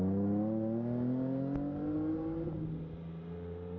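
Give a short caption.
Alfa Romeo GTV rally car's engine driven hard past the camera, its note climbing again and again under acceleration and falling away on the shifts and on lifting off.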